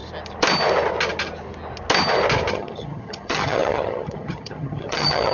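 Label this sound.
pistol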